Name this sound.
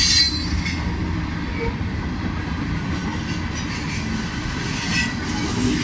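freight train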